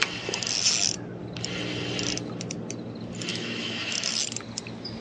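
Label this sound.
fishing reel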